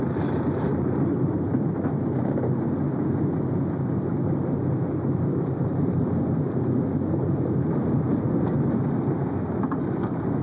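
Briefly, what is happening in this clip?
Steady noise of a boat under way: engine drone mixed with wind and water rushing on the microphone.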